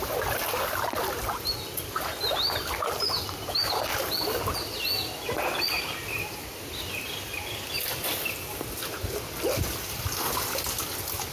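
Water splashing and a wet nylon fishing net being handled as men wade through a shallow stream, with scattered short splashes and knocks. In the first half a bird calls a series of short, high chirps, about two a second.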